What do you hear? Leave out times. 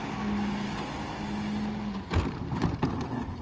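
Mack LEU garbage truck with a McNeilus rear-loader body.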